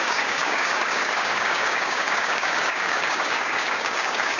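Large audience applauding, a dense, steady clapping that holds at the same strength throughout.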